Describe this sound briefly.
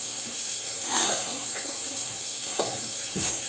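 Water running from a bathroom shower or tap.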